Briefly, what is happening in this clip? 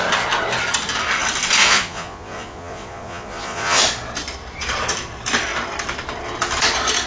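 Marbles running down a GraviTrax marble run: a continuous rolling rattle along plastic tracks and rails, broken by many sharp clicks and clacks as the balls drop and hit track pieces.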